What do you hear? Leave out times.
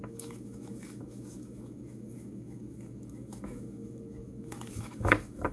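A deck of tarot cards being shuffled by hand.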